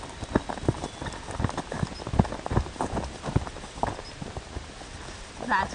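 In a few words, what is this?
footsteps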